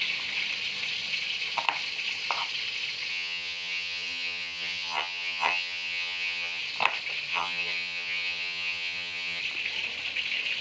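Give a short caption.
A pan sizzling steadily on the stove as food fries.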